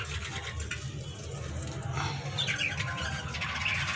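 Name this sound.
budgerigar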